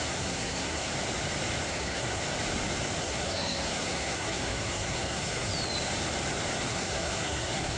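Steady outdoor background noise with a bird's short, high, falling call, heard twice about two seconds apart.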